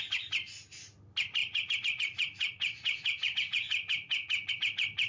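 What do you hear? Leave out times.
Kapas tembak bulbul singing.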